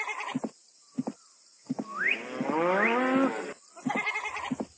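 Cattle mooing: short calls at the start and again near the end, with one long, loud moo falling in pitch about two seconds in.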